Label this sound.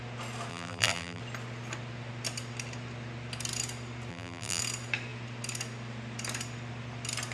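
ratchet wrench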